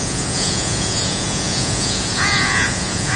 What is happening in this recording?
20210626.windy.crow.142
A crow caws repeatedly while flying, with noise from wind on trees. House Sparrow chirps also heard. Matched Stereo Pair (Clippy XLR, by FEL Communications Ltd) into Sound Devices Mixpre-3. Recorded on Revilla de Santullán (Palencia Province, N Spain)
nature, forest, summer, trees, cawing, crow, birds, field-recording, wind